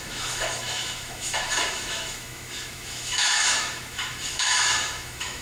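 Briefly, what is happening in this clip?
A woman breathing out hard, one sharp breath with each lift of a pair of dumbbells in a bent-over exercise.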